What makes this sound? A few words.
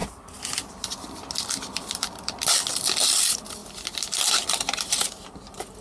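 booster pack wrapper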